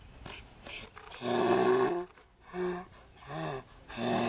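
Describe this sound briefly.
Donkey braying: a series of calls.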